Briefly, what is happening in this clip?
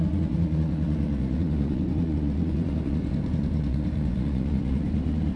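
Kawasaki ZX-10R's inline-four engine idling steadily at an even pitch.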